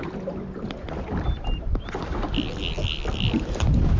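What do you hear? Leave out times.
Wind gusting on the microphone over choppy water slapping against a small boat's hull.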